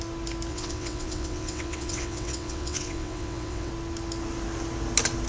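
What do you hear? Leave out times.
Light clicking of a computer keyboard and mouse.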